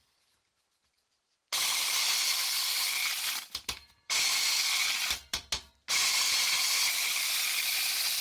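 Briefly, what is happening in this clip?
Electric mini chopper grinding dried apple slices into powder, a bit noisy.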